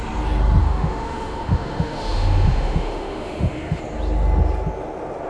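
Dark ambient horror score: a deep, slow throbbing pulse that swells about every two seconds under a sustained droning chord, with scattered soft low knocks.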